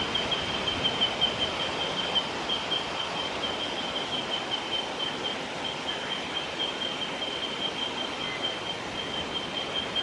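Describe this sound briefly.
A steady high-pitched trill, rapidly pulsing and held at one pitch throughout, over a constant outdoor hiss.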